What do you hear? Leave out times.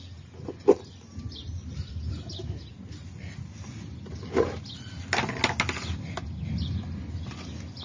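Food and plastic tongs knocking against a stainless-steel dog bowl as fried bread pieces are put in: several sharp knocks.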